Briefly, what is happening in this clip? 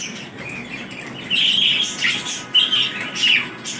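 A flock of budgerigars chirping and chattering, with flutters of wings as they hop and fly about.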